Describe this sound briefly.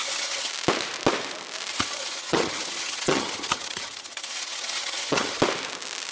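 Aerial fireworks display.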